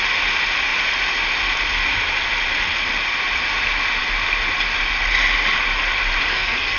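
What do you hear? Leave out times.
River rapids rushing around a kayak.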